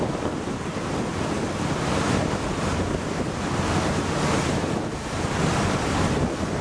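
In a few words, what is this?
boat wake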